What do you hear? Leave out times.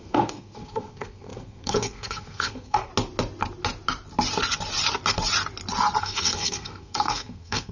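A spoon scraping wet dog food out of a metal tin and stirring it into kibble in a stainless steel bowl.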